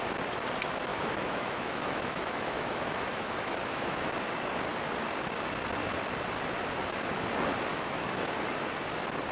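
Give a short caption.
Steady wash of ocean surf, even and unbroken, with a constant thin high-pitched tone over it.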